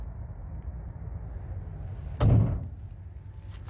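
A single loud bang from an aluminium slam-latch storage bay door on a motorhome, a little over halfway through, ringing briefly, over a steady low rumble.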